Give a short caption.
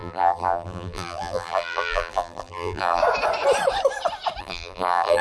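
A dog barking again and again in short, sharp barks, mixed with excited voices and laughter.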